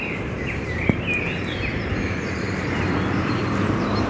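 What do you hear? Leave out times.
Outdoor ambience.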